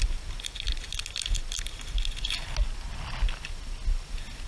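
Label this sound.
plastic packet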